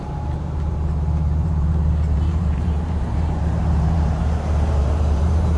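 A heavy diesel engine idling steadily with a low, even hum, most likely one of the crawler excavators running in the yard.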